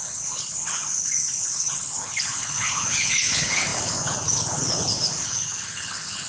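A steady high-pitched insect chorus drones throughout, with a few short high chirps around the middle.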